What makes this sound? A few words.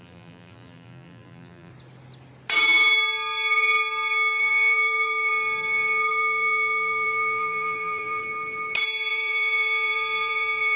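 singing bowl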